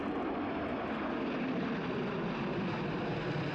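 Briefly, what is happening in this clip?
Jet engines of a formation of Aero L-39 Albatros jet trainers flying past, a loud continuous roar.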